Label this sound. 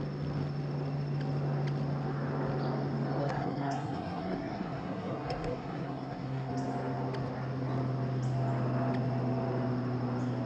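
hummingbird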